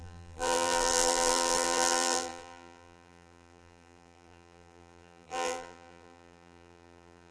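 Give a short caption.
Passenger train rolling past with a low rumble, while the locomotive's air horn sounds a long blast, a short blast and another long blast. The horn is several steady tones at once.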